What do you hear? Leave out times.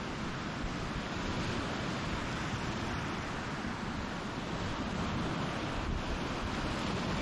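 Sea surf washing steadily onto a sandy beach, with gusts of wind buffeting the microphone.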